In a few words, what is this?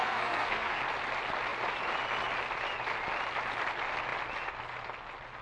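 audience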